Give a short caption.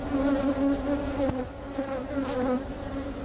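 Honeybees buzzing in a steady swarm hum around an open hive as its frames are lifted out, with a few sharp knocks.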